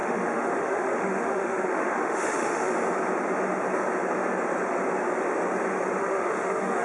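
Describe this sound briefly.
Metro train standing at the platform with its doors open, its onboard equipment running with a loud, steady hum.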